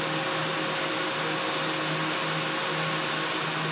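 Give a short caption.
Yarn winding machines running in a textile mill: a loud, steady mechanical drone and hiss, with a constant low hum and a fainter steady tone above it.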